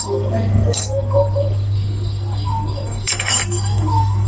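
Light metallic clinks of the motorcycle's oil filter cover and its small bolts being handled: one near the start, another about a second in, and a quick cluster a little after three seconds, over a steady low hum.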